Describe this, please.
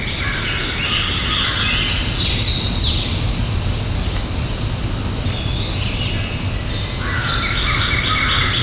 Soundscapes > Nature
AMBForst-Summer early morning woods, birds, crickets, snapping twigs, 630AM QCF Mammoth Cave KY Zoom H2n Surround Binaural Mixdown
Early Summer Morning in woods near cabins at Mammoth Cave National Park. Birds, insects.
morning, crickets, field-recording, woods, birds, summer